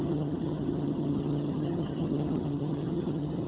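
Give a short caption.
Airliner cabin noise in flight: the steady low rumble of the engines and rushing air heard from inside the passenger cabin.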